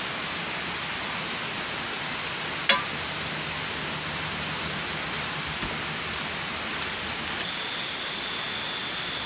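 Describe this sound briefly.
Steady rushing of water. A thin, high, steady tone sits over it and shifts in pitch a few times. A few short, sharp clicks are heard.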